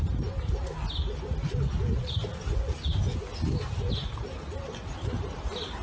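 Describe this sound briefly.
Birds calling.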